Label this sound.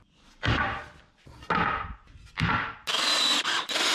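cordless drill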